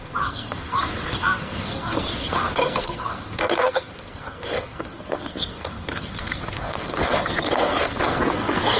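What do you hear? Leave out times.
Metal tongs and kitchen scissors clicking and clinking against clam shells and a cast-iron cauldron-lid pan while seafood stew is served and octopus is cut, in many short sharp clicks.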